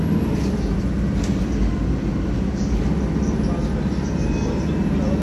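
A 2008 ADL Enviro 300 single-deck bus, with a ZF Ecomat automatic gearbox, heard from inside the saloon. Its engine and drivetrain run with a steady drone, and there are a few faint clicks.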